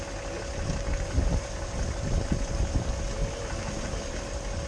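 Pickup truck engine idling with a steady low hum, while wind buffets the microphone in gusts.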